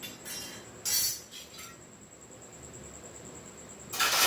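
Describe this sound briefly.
Bottle-gourd koftas sizzling steadily as they deep-fry in oil in a kadhai.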